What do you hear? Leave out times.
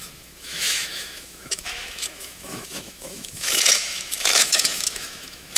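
Concrete retaining-wall blocks being handled and set on a dry-stacked wall: light scrapes and sharp clicks of block on block.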